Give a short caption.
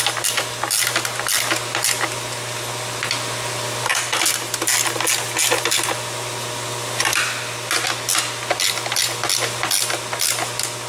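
Hand ratchet clicking in quick runs with short pauses between, as the intake manifold bolts are run in.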